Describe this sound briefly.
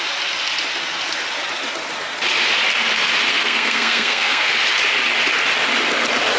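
Hornby Eurostar model train running around a layout: a steady whirring rattle of its motor and wheels on the track.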